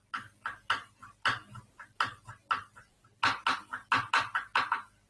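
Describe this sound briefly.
Computer keyboard typing.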